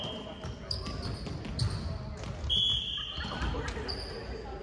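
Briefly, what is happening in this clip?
Indoor volleyball play in a large gym hall: sneakers squeak on the hardwood floor again and again, the ball thuds off hands and the floor, and players call out to each other.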